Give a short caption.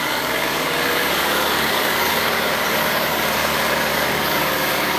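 Massey Ferguson 385 tractor's diesel engine running hard under heavy load, pulling an overloaded sugarcane trolley.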